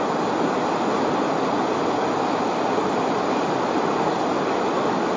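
Mountain river rushing over rocks in shallow rapids: a steady rush of water.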